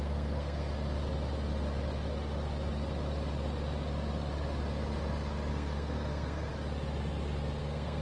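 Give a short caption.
Mahindra 575 DI tractor's four-cylinder diesel engine running steadily while it drives a seven-foot Shaktiman rotavator through the soil.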